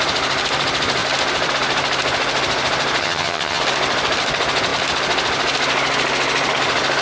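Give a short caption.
Helicopter cabin noise: a steady rotor and engine drone with a fast, even pulsing beat.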